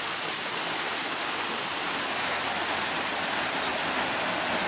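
Floodwater rushing and spraying as a pickup truck's tyres churn through a deep flooded street, a loud, steady hiss of water.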